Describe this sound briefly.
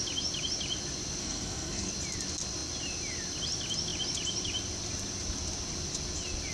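Steady high-pitched insect drone with birds calling over it: short falling whistles, brief trills and quick runs of chirps, repeating.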